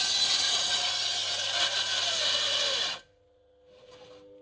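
Table saw's circular blade ripping through a thick slab of palm wood, a loud rasping whine of blade in wood. It cuts off abruptly about three seconds in, leaving a much quieter steady hum.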